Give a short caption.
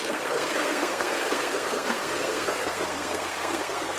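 Shallow stream rushing over rocks: a steady, even rush of water.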